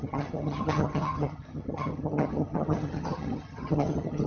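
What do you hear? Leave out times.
Moving passenger train coach heard from its open doorway: the wheels rumble and clatter over the track, with many irregular knocks.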